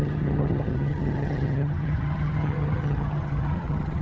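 Motorcycle riding along a road: the engine runs steadily under a constant rush of wind on the microphone.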